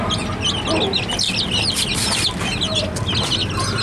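A brood of young chicks peeping busily, many short high chirps overlapping without a break, with a hen's lower clucks now and then beneath them.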